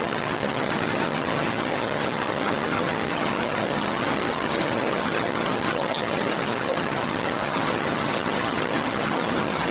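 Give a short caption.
River water rushing steadily over rocks in shallow rapids.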